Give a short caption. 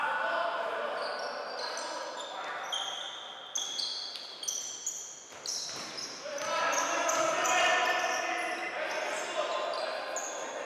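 Basketball game in play in a reverberant gym: many short sneaker squeaks on the court floor, the ball bouncing and players calling out.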